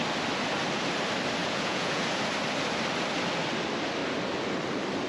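Loud, steady rush of flowing water, an even roar with no change in level.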